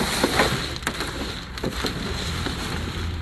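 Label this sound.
snowmobile cover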